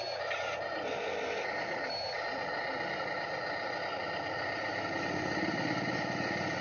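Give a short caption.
Electric motors of radio-controlled Huina construction models whining steadily.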